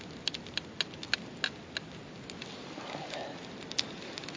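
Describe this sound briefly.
Small wood fire crackling, with sharp irregular pops and snaps over a soft steady hiss.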